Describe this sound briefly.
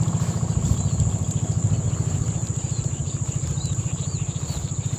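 A small engine runs with a steady, fast low throb that slowly fades, over a steady high insect drone with faint chirps.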